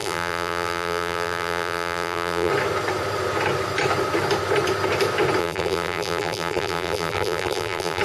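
Old drill press running, a steady motor hum with its chuck spinning on a worn spindle taper where it has just been pressed on for a test. A rattling clatter builds from about two and a half seconds in as the feed lever is worked, with a brief loud burst near the end.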